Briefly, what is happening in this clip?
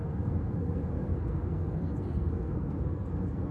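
Steady low rumble of an airliner cabin in flight: engine and airflow noise, unchanging throughout.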